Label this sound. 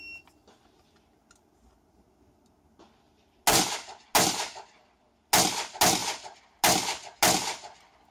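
rifle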